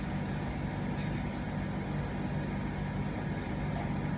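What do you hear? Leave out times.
A steady low mechanical hum under a faint even hiss, with a few tiny clicks.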